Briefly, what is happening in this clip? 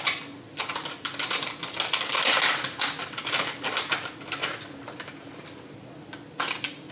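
Small tools and parts being handled on a tabletop.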